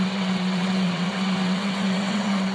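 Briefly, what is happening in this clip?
Case IH Pro Stock pulling tractor's turbocharged diesel engine idling with a rhythmic chug.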